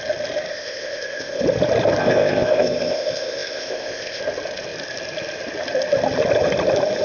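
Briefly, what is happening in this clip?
Scuba diver's exhaled bubbles from the regulator heard underwater.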